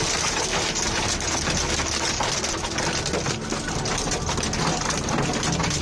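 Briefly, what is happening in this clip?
Small hailstones pelting down in a dense, continuous clatter of countless tiny impacts, striking the car, over a steady low rumble.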